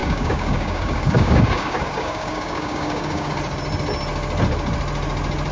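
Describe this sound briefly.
Iveco Acco side-loader garbage truck running at raised revs while its hydraulic arm lifts and tips a wheelie bin, with knocks of the bin against the hopper.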